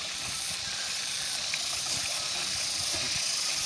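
Steady outdoor background noise: an even hiss over an irregular low rumble, with no distinct event standing out.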